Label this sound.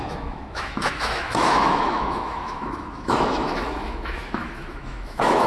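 tennis ball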